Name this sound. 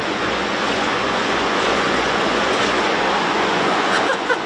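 rushing noise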